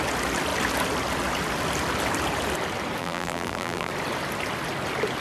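Shallow, rocky mountain stream flowing over stones, a steady sound of running water.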